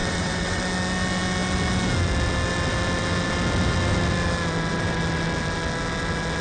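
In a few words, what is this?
model airplane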